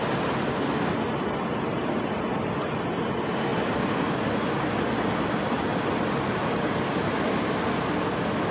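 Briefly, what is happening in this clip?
Steady street traffic noise with fire trucks on the move.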